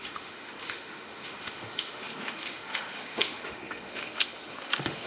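Close-up eating sounds: irregular small mouth smacks and clicks as someone eats rice with jackfruit curry.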